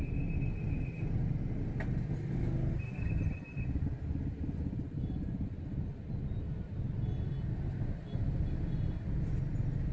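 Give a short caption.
Heavy street traffic of motorcycles and cars in a jam: a steady low engine rumble.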